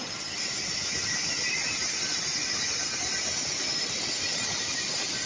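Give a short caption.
Vertical band sawmill running and ripping sengon boards: a steady high-pitched whine from the blade over a hiss of cutting, with short, slightly lower squeals coming and going.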